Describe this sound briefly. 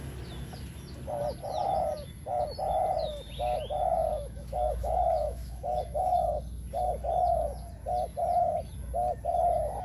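Spotted dove cooing in its cage.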